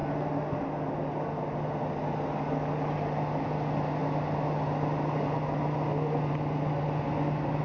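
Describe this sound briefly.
Fertilizer pellet mill running steadily, pressing chicken manure into pellets.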